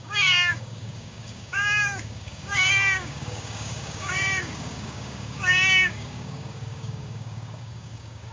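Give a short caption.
Domestic cats meowing over and over, about a dozen separate meows with short gaps between them: hungry cats crying for food. A steady low hum runs underneath.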